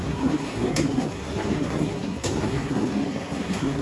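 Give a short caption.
Steady running and splashing of brine from a wooden hand pump, with a few faint clicks.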